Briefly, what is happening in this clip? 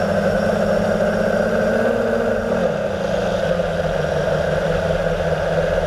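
Blade 350 QX quadcopter's four brushless electric motors and propellers buzzing steadily, heard up close from on board.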